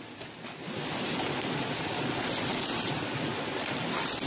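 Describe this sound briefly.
Dry leaves and twigs rustling and crackling as someone moves through forest leaf litter.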